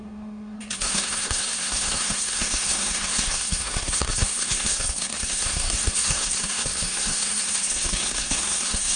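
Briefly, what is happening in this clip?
Arc welding on steel plate.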